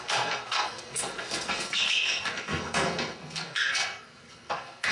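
A run of irregular footsteps and knocks, about two or three a second, with handling and room noise between them.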